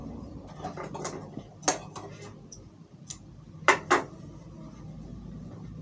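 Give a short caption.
Sewing machine running seams in spells, speeding up and slowing down, with short pauses between runs.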